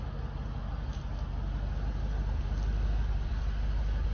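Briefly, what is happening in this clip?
Chevrolet Scottsdale pickup's engine running at idle, a steady low rumble.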